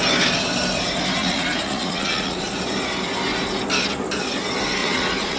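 Steady rushing noise of a large iron wok of ginger, garlic, lemon juice and vinegar cooking over a burner.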